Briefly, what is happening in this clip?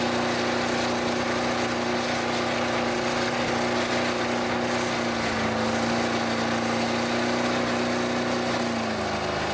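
Ford F-250 turbo diesel pickup engine held at high revs through stack exhausts during a long burnout, rear tyres spinning on the pavement.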